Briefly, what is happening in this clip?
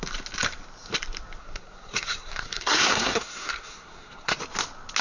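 A cardboard shipping box being torn open by hand: crackling, creasing and scraping of cardboard and packing tape.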